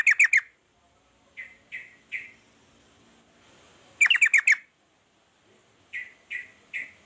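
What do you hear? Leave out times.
Female yellow-vented bulbul (trucuk) calling.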